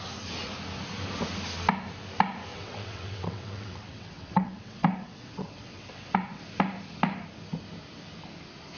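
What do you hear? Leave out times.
Stone pestle pounding boiled jengkol beans flat on a wooden board.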